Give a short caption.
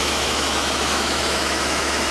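Luscombe light plane's piston engine and propeller running steadily in flight, a constant low drone with rushing air noise, heard inside the small cockpit.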